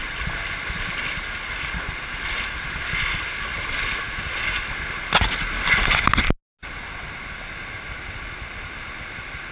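River water flowing, heard muffled through a GoPro's waterproof housing as a steady hiss. A few sharp knocks come about five and a half to six and a half seconds in, then the sound drops abruptly to a fainter steady hiss.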